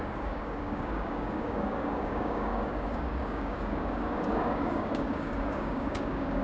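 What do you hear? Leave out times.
Jet airliner flying low overhead, its engines making a steady rumble.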